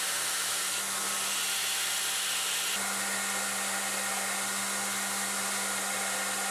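Belt grinder running with a Damascus steel knife blank held against the belt to grind its profile: a steady motor hum under an even grinding hiss, the tone shifting slightly about halfway through.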